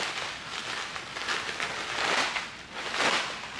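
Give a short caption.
Plastic bubble wrap crinkling and crackling in irregular bursts as it is pulled and unwound by hand, with a few sharper, louder crackles.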